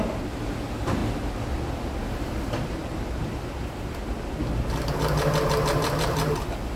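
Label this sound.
sewing machine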